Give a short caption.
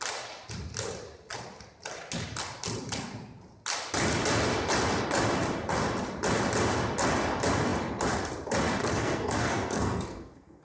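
Unarmed drill team stomping and striking in unison: quick runs of sharp hits that ring in a large gymnasium, with short pauses between sequences.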